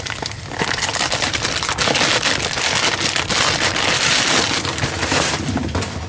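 Clear plastic bag crinkling and crackling as a pillow is pulled out of it, tailing off near the end.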